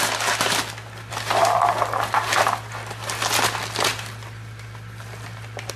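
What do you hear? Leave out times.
Crumpled brown packing paper crinkling and rustling as a cat burrows and swats in it. It comes in two bouts.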